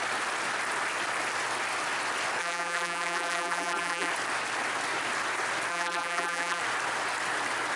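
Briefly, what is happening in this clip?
Congregation applauding.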